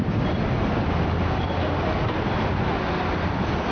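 City street traffic noise: a steady, loud rumble of vehicle engines and passing cars.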